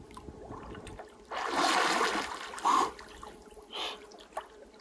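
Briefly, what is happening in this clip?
Lake water splashing in several short bursts as a man bathes in it, with a few short gasping breaths.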